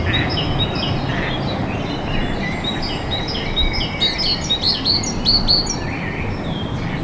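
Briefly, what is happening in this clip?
Songbirds singing in spring woodland.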